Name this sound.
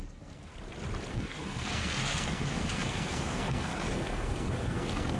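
kayak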